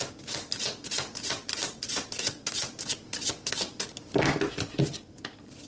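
A tarot deck being shuffled by hand: a steady run of quick card slaps, about three a second, with a louder thump about four seconds in and fewer slaps near the end.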